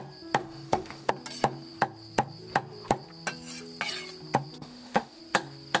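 Kitchen knife chopping eggplant on a wooden chopping board: sharp, evenly spaced knocks about two or three a second, broken by a short rustle about three and a half seconds in.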